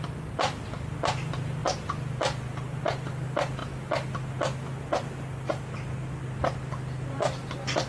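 Hand farts: two hands clasped palm to palm and squeezed together over and over, pushing out air in short popping fart noises. The pops come about two a second, some louder than others.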